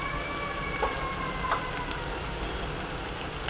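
Onions and spice powders frying in oil in a pressure cooker, a steady low sizzle with a couple of light clicks. Through the middle runs a long, faint, slightly falling whistle-like tone from another source.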